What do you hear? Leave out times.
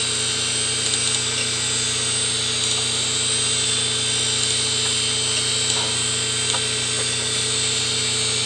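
1997 Fujitsu 2.4 GB hard drive running with its cover off: the platters spin with a steady hum and high whine while the read-write head seeks, giving faint irregular ticks, as files are being written to the drive.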